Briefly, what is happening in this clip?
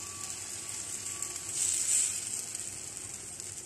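Raw-potato paratha batter sizzling on a hot pan as the back of a cup spreads it into a round.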